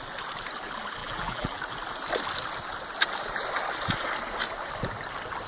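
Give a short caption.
Water gently gurgling and rippling along the hull of a wooden dugout canoe as it glides downriver, with a few faint, soft knocks scattered through.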